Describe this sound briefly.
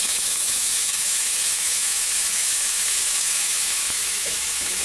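Shredded cabbage, carrot and capsicum hitting hot oil in a kadai and sizzling loudly.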